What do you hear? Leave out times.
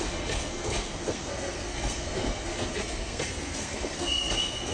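Passenger train running on the rails, its wheels clicking steadily over the rail joints.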